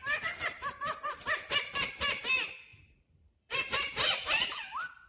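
Indian ringneck parakeet calling in a quick series of short rising-and-falling chirps for about three seconds, then, after a brief pause, more chirps and a longer rising whistle.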